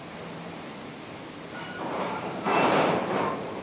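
A gust of wind rushing up, loudest about three seconds in and then easing off, as the wind turbines' charging current climbs.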